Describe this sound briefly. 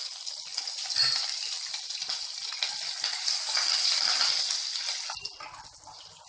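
Fresh curry leaves, cumin seeds and sliced green chillies sizzling and crackling in hot oil in a nonstick pan as they are stirred, with scattered sharp pops.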